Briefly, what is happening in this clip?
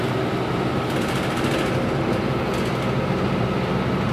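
Steady drone of a city bus's engine and road noise, heard from inside the passenger cabin while the bus drives along at speed.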